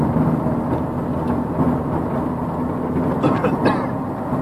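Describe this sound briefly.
Engine and road noise of a moving car, heard from inside the cabin, with the low engine drone rising and falling in pitch.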